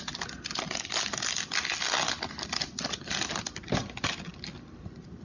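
Foil wrapper of a Topps baseball card pack crinkling as it is torn open by hand. The crackle stops about four and a half seconds in.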